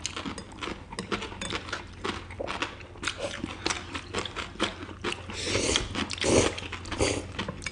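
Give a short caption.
Several people eating spicy mixed noodles and dumplings: slurping noodles, chewing, and chopsticks knocking on bowls, in scattered short sounds.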